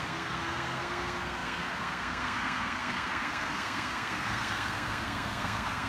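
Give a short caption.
Steady outdoor background noise.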